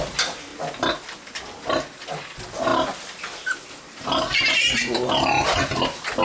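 Sow and newborn piglets grunting and squealing in short, separate calls, with a louder, busier stretch of squealing about four and a half seconds in.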